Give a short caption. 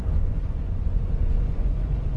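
Volvo FH 460 truck's 13-litre six-cylinder diesel engine running steadily on the move, a deep low rumble.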